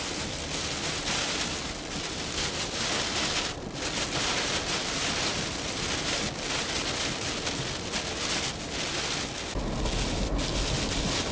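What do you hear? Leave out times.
Hurricane eyewall wind and heavy rain beating on a moving vehicle, heard from inside. It rises and falls in gusts.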